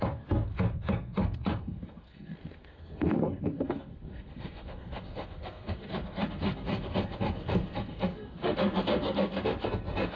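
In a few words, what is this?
sanding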